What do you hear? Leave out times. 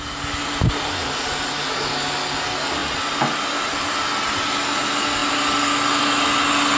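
Belt-driven drill press set up as a mill, with a cutter running through plywood to rough out a pocket. The motor and cutter give a steady hum whose tones shift a few times as the cut is fed. A few sharp knocks are heard.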